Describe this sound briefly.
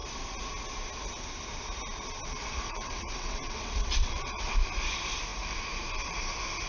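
Propane torch on a Coleman canister burning with a faint steady hiss as its flame heats a turbo compressor wheel to expand it onto the shaft.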